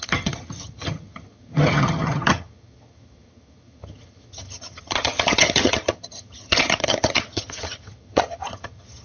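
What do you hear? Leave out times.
Hands pulling open plastic surprise eggs and handling small toy train engines: irregular bursts of rustling, scraping and tearing noises with quiet gaps between them.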